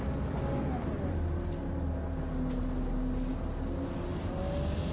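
Scania N230UD Enviro400 double-decker bus's five-cylinder diesel engine and drivetrain heard from inside the cabin while under way: a steady low rumble with a whine that drops in pitch about a second in, holds, then rises again near the end.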